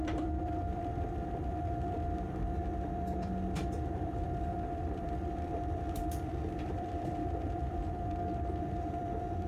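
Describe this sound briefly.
Locomotive cab noise while running on the line.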